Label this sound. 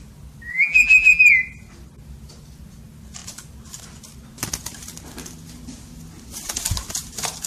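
starling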